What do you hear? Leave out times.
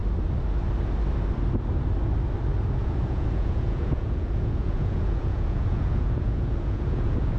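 Road and wind noise of a car being driven at a steady speed: a constant low rumble of tyres and air.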